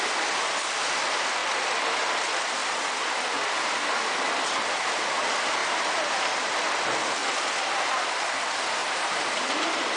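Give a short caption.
Steady machine noise of a robotic palletizing line, with robot palletizers and roller conveyors running, and a faint steady whine over a dense, even rumble.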